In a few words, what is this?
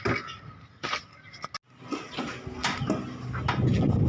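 car engine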